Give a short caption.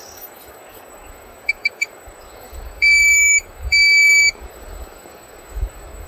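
Steady-pitched beeps, each one tone with overtones.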